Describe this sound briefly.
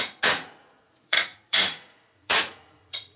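Small hammer tapping on the rocker arm assembly of a Harley-Davidson panhead cylinder head: sharp metallic taps in irregular clusters.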